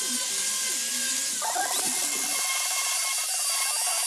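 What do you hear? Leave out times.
Angle grinder fitted with a sanding disc, running and sanding the edge of a wooden slab with a steady motor whine over a gritty hiss.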